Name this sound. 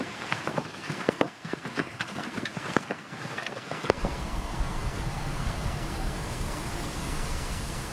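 wind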